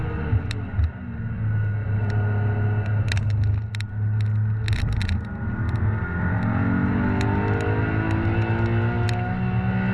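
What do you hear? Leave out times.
Sports car engine heard on board during a hard track lap.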